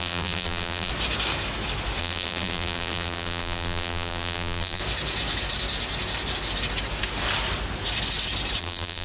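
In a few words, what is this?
marker on paper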